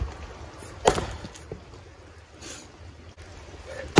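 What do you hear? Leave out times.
Axe blows splitting firewood rounds.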